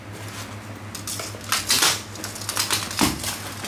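Nylon bags being handled: fabric rustling with several quick clicks and clatters of plastic buckles and zipper pulls, loudest about two seconds in, and a soft thump a little later. A steady low hum runs underneath.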